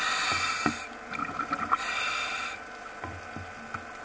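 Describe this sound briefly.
Scuba diver's regulator underwater.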